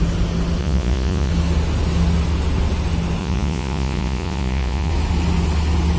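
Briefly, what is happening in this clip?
Engine of a moored harbour tugboat running steadily at idle.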